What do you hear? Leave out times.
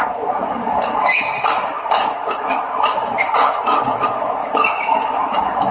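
Badminton rally on an indoor court.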